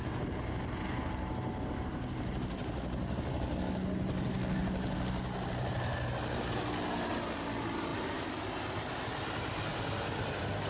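Two JGSDF AH-1 Cobra attack helicopters flying low past in formation, a steady beat from their two-bladed main rotors with turbine engine noise. The sound grows brighter about halfway through as they pass closest.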